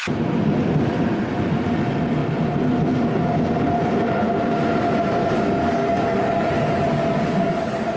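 Intercity train departing behind a DB Class 101 electric locomotive: the steady electric whine of its GTO-thyristor traction inverters and three-phase traction motors over the rumble and clatter of the coaches' wheels on the rails.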